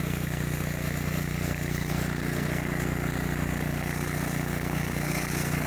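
Engine-driven pressure washer running steadily, powering a jetter nozzle being pulled back through a micro channel drain, with water spraying out of the drain's open end. The engine note gets a little louder about one and a half seconds in.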